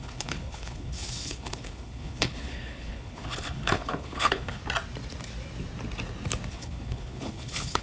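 A trading card being slid into a rigid plastic top loader and handled: faint scraping of card against plastic with scattered light clicks.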